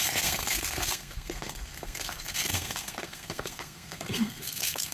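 Plastic wrapper of an individually wrapped American cheese slice being peeled off by hand, crinkling in irregular crackles, busiest at the start and again near the end.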